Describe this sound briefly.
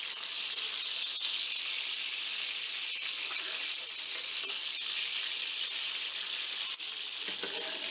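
Floured pork liver cubes sizzling steadily in hot seed oil in a frying pan, with a few brief louder scrapes of a metal spatula as the pieces are turned.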